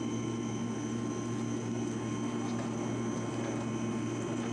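A steady electrical or machine hum with several unchanging tones, and a few faint clicks over it.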